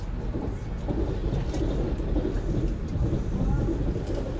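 Steady low rumble of a Lastochka ES1 electric train running at speed, heard from inside the carriage, with a sharp click at the very start.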